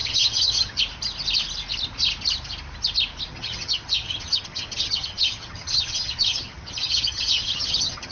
Kærengen, Taastrup, Denmark - Flying sparrows
Flying sparrows in the garden, early morning. Light shower.
Vols de moineaux dans le jardin, au petit matin. Pluie fine.
30 July 2017, 05:55